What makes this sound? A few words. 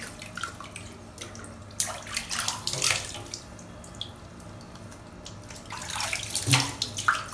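water splashing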